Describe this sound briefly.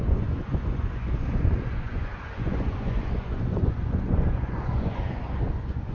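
Wind buffeting the microphone in gusts, with road traffic passing.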